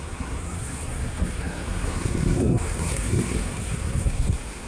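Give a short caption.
Heavy-equipment diesel engine running with a steady drone.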